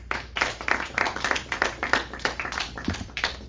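A small audience applauding, with many separate hand claps, starting a moment in.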